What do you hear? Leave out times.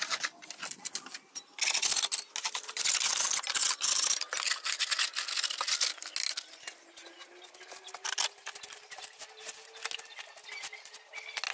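Wooden mould boards and a thin sheet liner being pulled away from a freshly set cast-concrete planter: irregular scraping, rattling and knocking.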